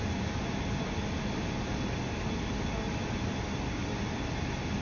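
Steady hum and hiss of a stationary AirTrain JFK car with its onboard equipment running, with a faint steady whine over it.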